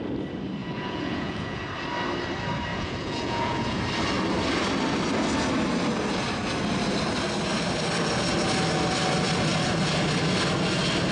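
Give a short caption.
Boeing 787-8 airliner with Rolls-Royce Trent 1000 turbofans at take-off thrust, climbing out low overhead.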